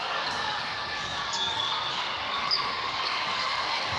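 Indoor volleyball rally in a large, echoing gym: a few short high squeaks of shoes on the court floor and the knock of the ball being played, over a steady din of the hall.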